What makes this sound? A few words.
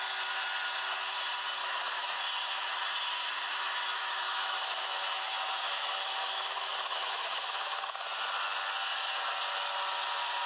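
helicopter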